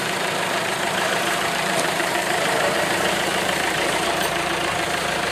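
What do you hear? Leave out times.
Farm tractor engine running steadily.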